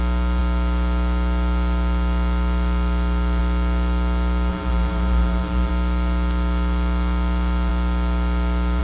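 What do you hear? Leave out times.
Steady electrical mains hum with a buzzy stack of overtones, unchanging throughout.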